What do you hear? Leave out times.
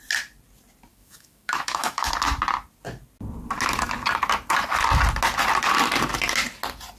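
Hollow plastic toy kitchen pieces handled by hand: rubbing, rattling and knocking against each other and the mat in three bursts.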